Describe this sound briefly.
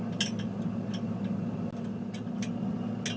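Light, irregular metallic clicks and taps of hand tools and hardware being handled on a metal frame, over a steady low hum.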